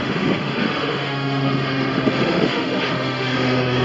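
Twin-engine turboprop airliner passing low overhead: a loud rush of engine and propeller noise, with a steady low propeller drone that comes in about half a second in.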